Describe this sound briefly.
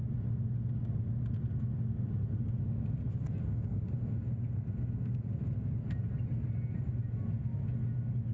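Cabin noise of an ATR 72 twin-turboprop airliner on approach: a loud, steady, low drone of engines and propellers heard from a window seat.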